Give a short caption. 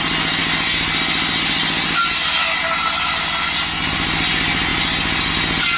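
Stationary single-cylinder diesel engine running steadily, driving a table circular saw that rips a waru-wood plank.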